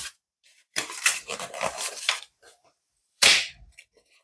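A gift package being handled: rustling and light knocks, then one sharp smack about three and a half seconds in.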